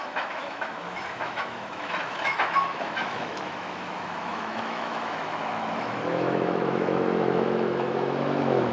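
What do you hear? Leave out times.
SEPTA Kawasaki light-rail trolley running through a street intersection amid city traffic.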